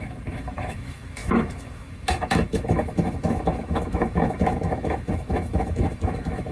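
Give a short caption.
Small metal bracket and screw being handled and fitted by hand onto a circuit-board controller.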